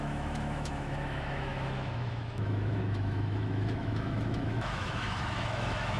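Side-by-side utility vehicle's engine running steadily while it is driven over rough ground, a low hum with the noise of the ride on top. The sound changes abruptly twice, about two and a half and four and a half seconds in.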